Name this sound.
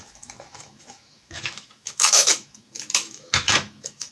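sticky tape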